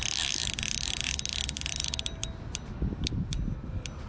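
Spinning reel's drag giving line to a hooked channel catfish. A rapid clicking buzz runs for about two seconds, then settles into a few separate clicks.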